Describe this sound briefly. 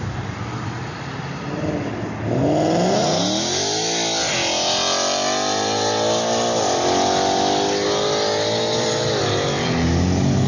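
A car engine accelerating hard.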